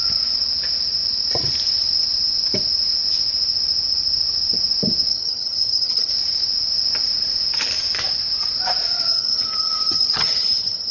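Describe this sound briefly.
Steady high-pitched drone of insects.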